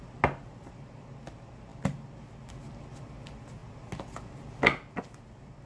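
Tarot cards being handled and shuffled: about seven sharp, irregular snaps and taps of the deck over a low steady hum.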